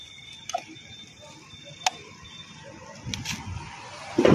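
Heavy curved knife chopping at a green tender coconut: a few sharp cuts into the husk about a second apart, then a louder, heavier knock near the end.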